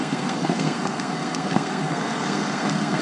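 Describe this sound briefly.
Steady background drone of a distant motor.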